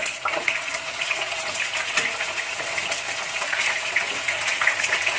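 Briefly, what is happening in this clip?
Raw chicken wing pieces sizzling and crackling in hot cooking oil in a nonstick frying pan as they go in one by one; the sizzle builds as more pieces are added, with scattered sharp clicks and pops.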